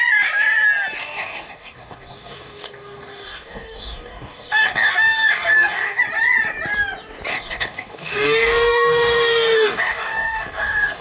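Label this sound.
rooster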